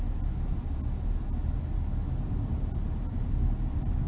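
Car cabin noise at about 64 to 68 mph under light acceleration: a steady low road and wind rumble. The differential whine, near 600 Hz, is buried in it and very hard to hear.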